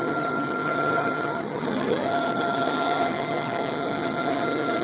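Stepper motors of a mUVe 1 resin 3D printer whining as its axes move at speed. The steady whine stops about one and a half seconds in, ramps up in pitch, holds for about three seconds, then ramps down near the end as the motors accelerate, run and decelerate.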